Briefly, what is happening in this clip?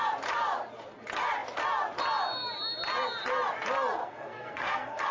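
Football crowd of many voices shouting and yelling in quick, overlapping calls.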